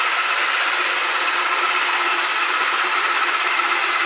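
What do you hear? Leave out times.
Yeedi Vac 2 Pro robot vacuum running steadily in vacuum-and-mop mode on a hard floor: a constant motor whir.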